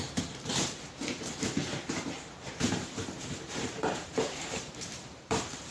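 Scissors cutting and scraping at the packing tape on a cardboard box, with crackling tape and handled cardboard in irregular short scrapes and clicks. A sharper knock comes about five and a half seconds in.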